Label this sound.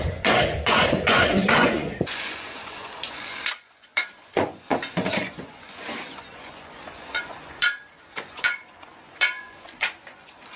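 sledgehammer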